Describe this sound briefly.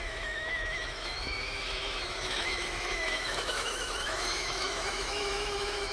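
Toy RC tank's small brushed electric motors and plastic gearboxes running, a steady whine made of several tones that waver up and down in pitch as it drives and steers, over the noise of its tracks on wet gravel.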